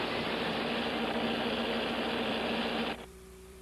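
Steady hiss of broadcast or tape noise that cuts off suddenly about three seconds in, leaving only a faint low hum.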